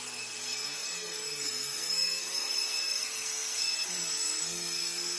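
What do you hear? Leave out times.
Upright vacuum cleaner running steadily: a loud rushing hiss with thin high whines, over a low hum that wavers up and down in pitch.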